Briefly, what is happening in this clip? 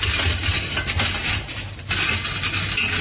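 A hand rubbing salt onto oiled potatoes and turning them on a metal baking tray: irregular soft scraping and rustling, with small knocks of potatoes against the tray.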